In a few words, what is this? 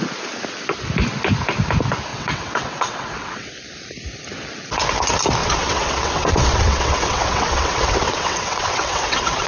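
rain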